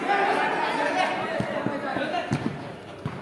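A futsal ball being kicked during play, giving a few dull thuds in the second half, amid background voices of players and spectators in a roofed hall.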